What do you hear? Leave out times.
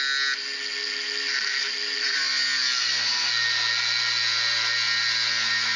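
Power tool cutting through a threaded steel rod: a steady high whine that dips as it bites into the metal.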